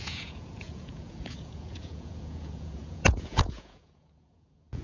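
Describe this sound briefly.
Small firecrackers going off inside a plastic earbud charging case.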